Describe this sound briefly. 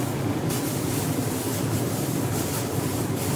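One-gallon hand-pump sprayer's nozzle hissing out a fine mist.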